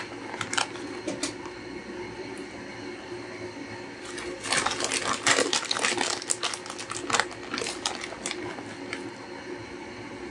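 Crinkling and rustling of a plastic bag of shredded cheese being handled and shaken out over the skillet, in bursts that are loudest about four and a half to five and a half seconds in. A faint steady hum lies underneath.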